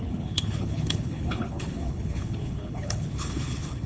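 Low background murmur of voices with a few light clicks and taps from eating by hand off a steel thali plate.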